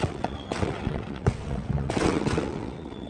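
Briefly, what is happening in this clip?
Neighbourhood fireworks going off.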